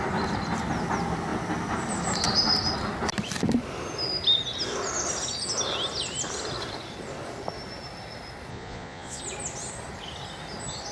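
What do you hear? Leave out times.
Small birds chirping and twittering repeatedly over a low, steady background rumble.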